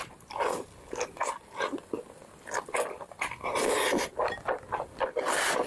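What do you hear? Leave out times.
Close-up eating sounds: wet mouth smacks and chewing of braised pork belly and rice, many small clicks in quick succession, with a metal spoon scraping and knocking in the bowl.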